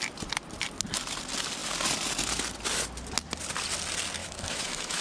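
Aluminium tin foil crinkling and rustling in irregular crackles as it is folded and wrapped around a fish.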